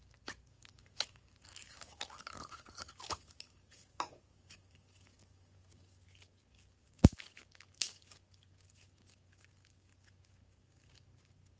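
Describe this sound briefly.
Hands squishing and stretching gold glitter slime.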